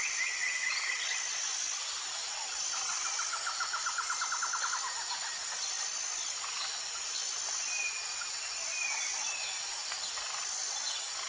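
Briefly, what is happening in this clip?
Outdoor nature ambience: a steady, high-pitched insect drone throughout.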